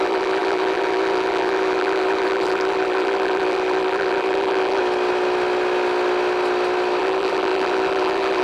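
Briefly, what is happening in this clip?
Small engine of an Arctic Cat mini bike running under way at a steady, high-pitched drone.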